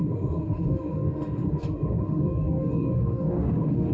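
Dubai Metro electric train running along the track, heard from inside the carriage: a steady low rumble with a thin steady whine over it, and a short click at the very end.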